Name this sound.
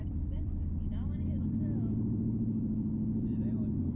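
car engine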